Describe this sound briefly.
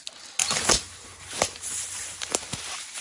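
A handful of sharp knocks at irregular spacing.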